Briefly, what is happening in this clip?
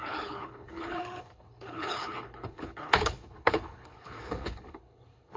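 Plastic housing and scanner unit of an Epson L3150 printer being handled: irregular clicks, knocks and scraping as the parts are lifted and set in place, with a few sharp knocks standing out.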